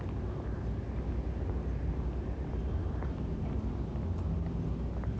Soundscapes > Urban
llight traffic urban horn of vehicle